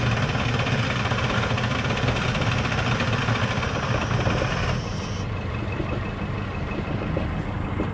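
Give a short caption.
1974 White Road Boss's 8V71 two-stroke Detroit Diesel running steadily.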